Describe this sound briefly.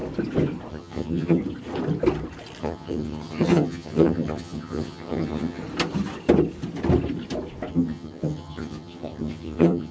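A fishing net being hauled by hand over the side of a metal boat: irregular knocks and thumps of net and gear against the hull.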